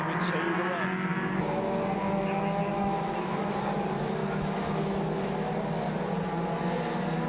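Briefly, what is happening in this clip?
Engines of a pack of banger racing cars running and revving together as they race round a shale oval, several engine notes overlapping and shifting in pitch, with scattered sharp clicks and knocks.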